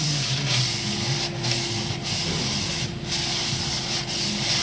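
Blue paper shop towel rubbing around the inside of a freshly honed engine cylinder bore, wiping out honing residue: a faint, uneven rubbing hiss with short breaks between strokes, over a steady low hum.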